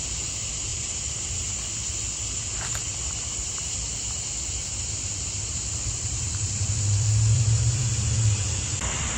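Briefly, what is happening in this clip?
Evening chorus of crickets, a steady high-pitched trill.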